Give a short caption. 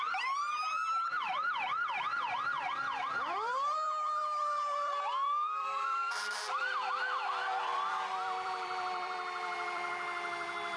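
Several emergency-vehicle sirens sounding at once from passing fire trucks and emergency vehicles, with slow rising-and-falling wails overlapping fast repeating yelps, broken by a few short horn blasts.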